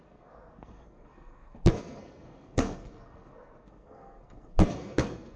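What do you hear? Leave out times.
Multi-shot aerial firework cake ('sky shots') firing shells that burst overhead.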